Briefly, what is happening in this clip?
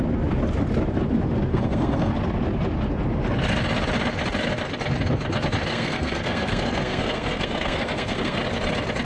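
Wooden roller coaster train clattering along its wooden track, a dense, fast rattle.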